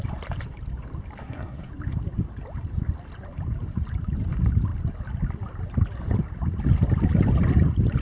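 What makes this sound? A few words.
wind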